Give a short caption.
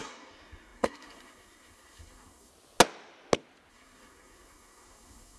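Cutting Edge Fireworks 'Stretch' multi-shot firework cake firing a sequence of aerial shots.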